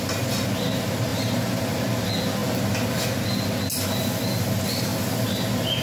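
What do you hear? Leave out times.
Onions cooking in an aluminium kadai on a gas stove, over a steady low rushing background, with occasional sharp clinks of metal against the pan.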